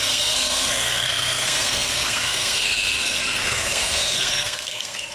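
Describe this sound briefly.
Electric machine polisher with a wool pad buffing car glass to take out fine swirl scratches.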